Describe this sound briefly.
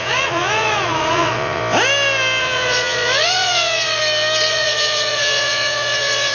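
Pneumatic die grinder with a grinding stone working the painted sheet-steel panel, giving a high whine whose pitch sags each time the stone bears on the metal and climbs back as it eases off.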